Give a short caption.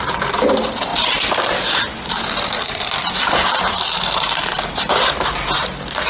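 Scissors cutting out a heart shape from a sheet of orange paper.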